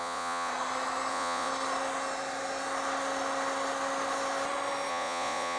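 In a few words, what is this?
heat gun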